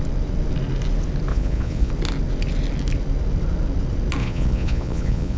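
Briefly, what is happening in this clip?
A baby's mouth sounds while chewing a Cheerio: scattered soft smacks and clicks.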